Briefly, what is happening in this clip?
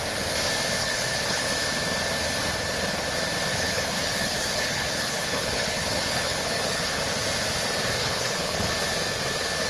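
Airbus Helicopters EC135's twin turboshaft engines and main rotor running on the ground at high power, a steady, loud rush of rotor and turbine noise.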